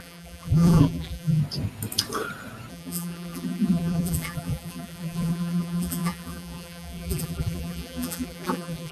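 Scattered sharp clicks of a computer mouse and keyboard being used to set up screen sharing, coming at irregular intervals over faint low background noise.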